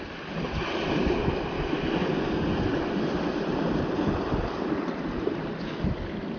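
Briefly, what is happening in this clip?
Wind buffeting the microphone over small waves washing against rocks, a steady rushing noise with gusty rumbling.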